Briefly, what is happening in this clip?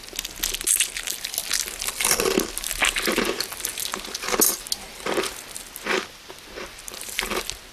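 Close-miked crunching and chewing of syrup-coated potato chips: many irregular crisp crunches, one bite after another.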